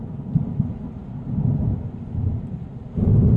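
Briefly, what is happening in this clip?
Thunder rumbling with rain.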